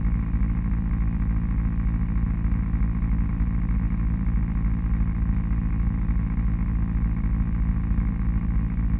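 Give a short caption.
Off-road vehicle engine running steadily at an unchanging pitch, a heavy low rumble with no revving.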